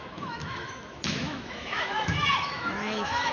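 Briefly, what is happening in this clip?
A volleyball being struck during rallies in a large gym: a few sharp, separate smacks of the ball, mixed with players' and spectators' shouts.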